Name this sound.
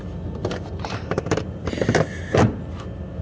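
light cover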